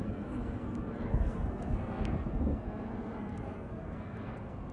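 Fixed-wing airplane flying overhead: a steady engine drone.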